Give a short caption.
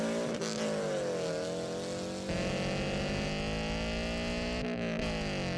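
Toyota 86's flat-four engine through an aftermarket dual-tip exhaust, accelerating hard: the note climbs steeply several times and drops sharply at each gear change.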